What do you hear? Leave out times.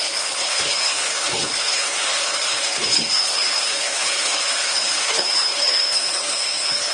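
Hoover bagless cyclonic vacuum cleaner running steadily with its air intake being clogged and partly freed, so its suction swings between high and lower.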